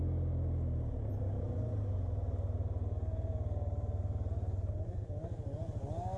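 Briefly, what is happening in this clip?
Polaris 700 EFI ATV engine running under way on a dirt trail, its pitch shifting up and down with the throttle.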